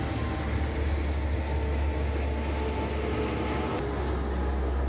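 Steady low rumble of highway traffic, with heavy vehicles such as a loaded cargo truck driving past. The sound changes abruptly about four seconds in.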